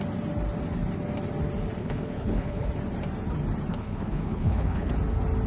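Street traffic noise: vehicle engines running as a steady low rumble, which grows louder about two-thirds of the way through.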